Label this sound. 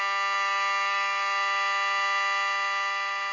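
fire alarm horn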